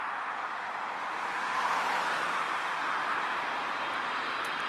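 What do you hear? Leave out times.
Boeing 767-300 jet airliner on landing approach, its engines running with a loud steady rush as it passes low overhead.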